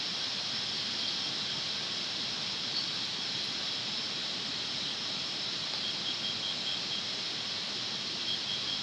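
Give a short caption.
Night insects trilling in a steady chorus, with an even pulsing chirp, over a constant rushing noise.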